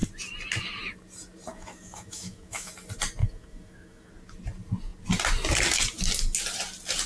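Trading cards and a foil card pack being handled: a few faint clicks at first, then a cluster of crinkling and rustling from about four and a half seconds in.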